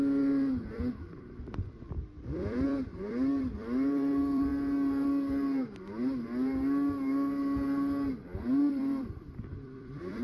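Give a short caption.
Snowmobile engine revving up and down again and again as the sled is ridden through deep powder snow, with several long holds at high revs.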